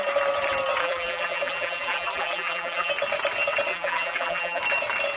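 A cowbell struck rapidly and evenly, about five times a second, over the noise of a crowd in the stands.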